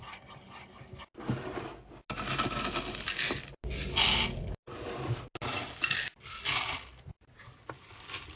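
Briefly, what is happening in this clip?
Wooden spatula stirring hard wax beads in the metal pot of a Mylee wax warmer.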